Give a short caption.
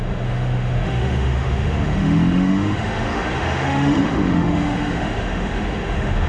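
BMW M3 F80's twin-turbo straight-six, fitted with an Eventuri carbon intake, revved several times, its pitch climbing with each rev.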